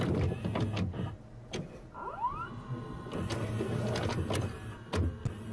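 VCR cassette mechanism loading a tape: a run of clicks and clunks, a small motor whirring up in pitch, a steady whir, then two sharp clunks near the end.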